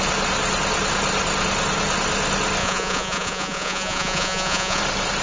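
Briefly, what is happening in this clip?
John Deere 5210 tractor's three-cylinder diesel engine idling steadily.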